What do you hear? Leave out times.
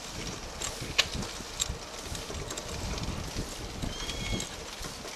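Wind rumbling on the microphone of a camera riding along on a bicycle, with frequent sharp clicks and rattles from the bike over the paved path.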